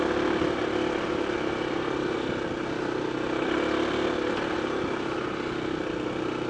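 Honda ADV 160 scooter's single-cylinder engine running steadily at cruising speed, a constant hum under a hiss of wind and road noise.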